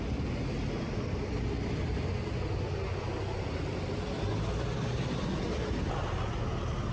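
Steady outdoor street ambience: a low, even rumble of road traffic, with no distinct events.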